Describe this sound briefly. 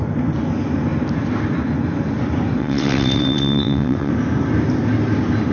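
Glass-walled elevator car descending: a steady low rumble and hum of the car travelling.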